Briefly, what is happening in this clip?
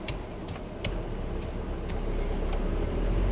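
A car's engine and tyres heard from inside the cabin while it drives slowly.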